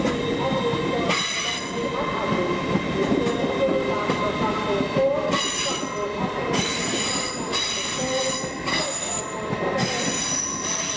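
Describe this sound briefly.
Train moving slowly through a station: a steady rumble with repeated high-pitched metallic wheel squeals that change pitch and come and go.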